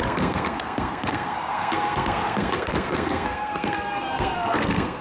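Fireworks display: a dense barrage of bangs and crackles, several a second, with a whistling tone underneath that slowly falls in pitch.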